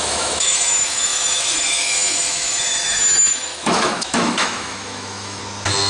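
Moving parts of a Rube Goldberg kinetic sculpture: a steady rolling, whirring noise with a faint high whine that stops about three seconds in. Then comes a quick run of clacks and knocks, and near the end a new steady whir starts.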